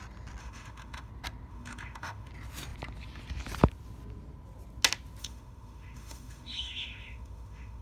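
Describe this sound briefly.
Tabletop handling of a pen and a plastic lighter on paper.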